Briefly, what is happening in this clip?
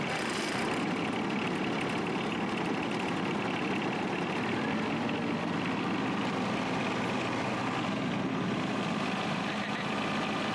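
John Deere 2305 compact tractor's three-cylinder diesel engine running steadily while the tractor drives over grass.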